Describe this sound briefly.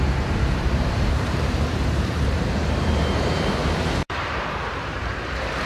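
Steady road traffic passing on a busy multi-lane avenue: a continuous low rumble of cars and heavier vehicles that swells and fades as they go by.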